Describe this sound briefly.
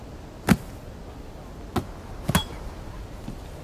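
A few short, sharp thuds at uneven intervals.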